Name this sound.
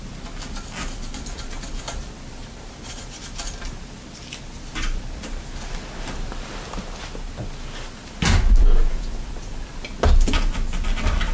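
bicycle handling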